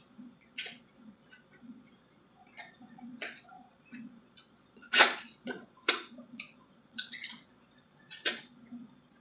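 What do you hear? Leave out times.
Close-up eating sounds of someone chewing shrimp wrapped in lettuce leaves: irregular wet smacks, clicks and crunches, with a faint steady hum underneath.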